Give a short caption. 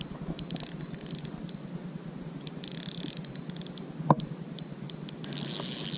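Spinning reel's drag clicking in short rapid bursts as a hooked fish pulls line off; the drag is set light for 4-pound line.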